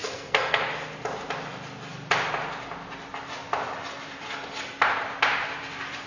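Chalk writing on a blackboard: about a dozen irregular short strokes as the chalk taps and scrapes across the board, each starting sharply and fading quickly.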